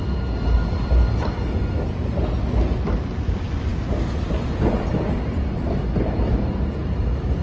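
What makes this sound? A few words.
tram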